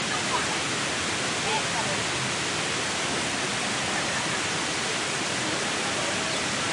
E 53rd St, New York, NY, USA - Artificial Waterfall, Paley Park, NYC
Sounds from the artificial waterfall on Paley Park, a small pocket park designed by Robert Zion (1967).
New York, United States, 23 August